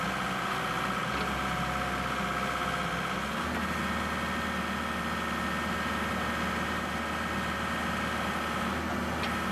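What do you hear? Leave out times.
Forklift running steadily with a whine, its hydraulics driving a bale clamp.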